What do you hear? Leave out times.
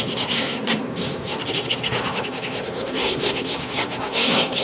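Green FrogTape painter's tape being pulled off the roll in several long rasping strips and rubbed down by hand onto canvas and plywood, with scattered small clicks and taps in between.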